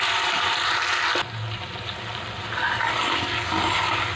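Masala gravy sizzling in hot oil in a steel kadai as it is stirred with a steel ladle. The sizzle drops off abruptly a little under one and a half seconds in and goes on more quietly, with one sharp clink near the end.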